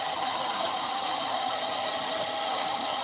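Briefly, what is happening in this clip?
Electric turbine motor of a Paint Zoom handheld paint sprayer switched on.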